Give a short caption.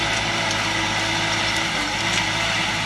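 Kubota tractor's diesel engine running steadily under load as it pulls a plough through the soil, heard from a distance.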